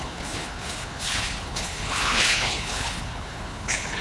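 Rope of a 3:1 mechanical advantage haul system pulled hand over hand through gloved hands and a pulley. Two swishes of running rope, the second longer and louder, then a brief sharp sound near the end.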